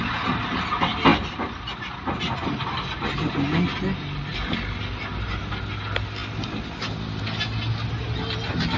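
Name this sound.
truck engine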